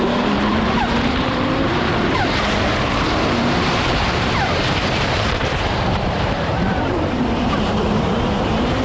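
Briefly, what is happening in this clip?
A drift car's 2JZ straight-six engine, in a Nissan S15, revving up and down continuously through a drift run.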